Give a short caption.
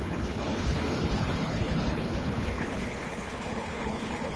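John Deere X9 combines harvesting barley as they pass close by.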